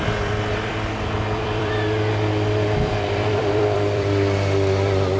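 An engine droning steadily in the distance, gradually growing louder toward the end.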